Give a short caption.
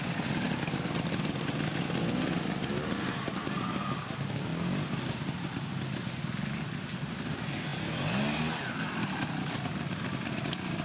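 Trials motorcycle engines running at low revs.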